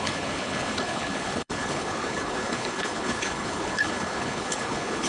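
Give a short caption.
Steady rush of a shallow stream with scattered light taps and clicks of a machete working bamboo strips.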